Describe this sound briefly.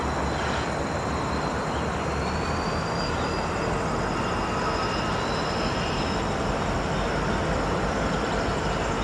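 Diesel freight locomotives running steadily at low speed, a constant low rumble, with insects chirring faintly and high in the background.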